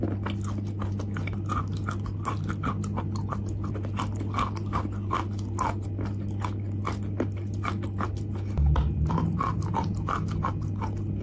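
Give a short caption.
Close-up mouth sounds of chunks of chalk being bitten and chewed: many small, crisp, dry crunches in irregular clusters, over a steady low hum.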